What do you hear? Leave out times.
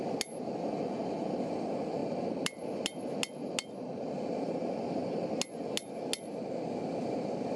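Hand hammer striking a pointed punch held on a red-hot steel bar on an anvil: sharp metallic taps in irregular groups of one to four, each ringing briefly. A steady rushing noise runs underneath.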